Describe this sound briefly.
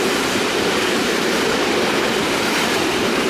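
Freight train of bogie hopper wagons rolling past at speed: a steady, loud rumble of wheels on rail.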